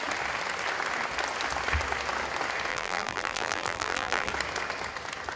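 Audience applauding steadily, a dense patter of many hands clapping, for the winner of a kickboxing bout. A single low thump about one and a half seconds in.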